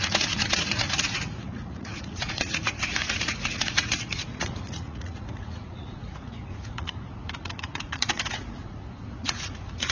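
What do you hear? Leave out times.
A stack of paper banknotes being hand-counted at high speed, the notes flicked one after another under the fingers in a rapid stream of crisp paper snaps. It stops briefly a few times.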